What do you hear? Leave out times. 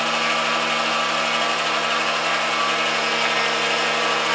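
MDF rose engine lathe running a motor-driven guilloche cut: a steady machine whine made of several fixed tones.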